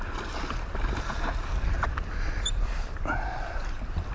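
A hooked redfish thrashing and splashing at the water's surface beside a personal watercraft, over a steady low rumble of wind on the microphone and lapping water.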